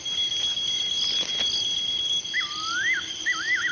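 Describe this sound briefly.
Night insect chorus: crickets trilling steadily at several high pitches.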